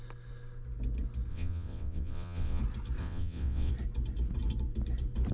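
Low, steady mechanical rumble from a heat pump air handler's ECM blower motor and wheel trying to run. The technician diagnoses the motor as bad and seizing up.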